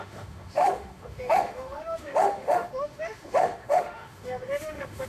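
A dog barking at visitors at the gate: about six sharp barks in a little over three seconds, the first the loudest.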